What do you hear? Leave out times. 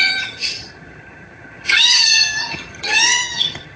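Cat meowing.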